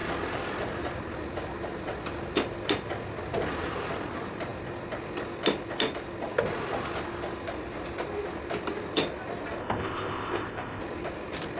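Sharp metal clinks and knocks of a T-handle chuck key being fitted and turned in a lathe's three-jaw chuck as it is tightened on the bar, a few separate strikes, over a steady machine hum.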